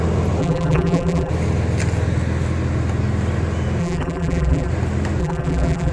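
Truck-mounted crane's diesel engine running steadily, a low drone, with a few faint clicks over it.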